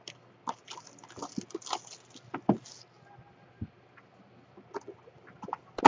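A cardboard trading-card box being opened by hand, its packaging rustling and crinkling. Scattered sharp clicks and taps come throughout, with the densest rustling between about one and three seconds in and a sharp click about six seconds in.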